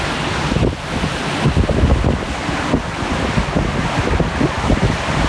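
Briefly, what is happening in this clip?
Ocean surf breaking and washing on a beach and around coastal rocks, with wind buffeting the microphone in gusts.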